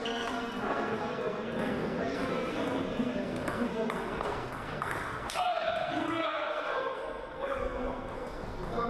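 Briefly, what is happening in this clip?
Table tennis ball pinging off the table and rubber-faced paddles at intervals during play, with people talking in the hall throughout.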